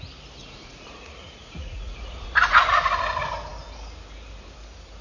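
Wild turkey gobbler gobbling once, loudly, about halfway through.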